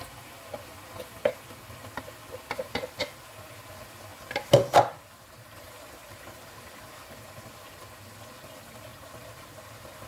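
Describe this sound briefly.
Lamb pieces with onion and garlic-ginger paste sizzling in a pot while a wooden spoon stirs them, knocking now and then against the pot, with a brief flurry of louder knocks later on over a steady frying hiss.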